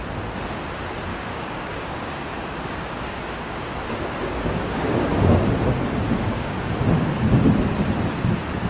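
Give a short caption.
Steady rain falling.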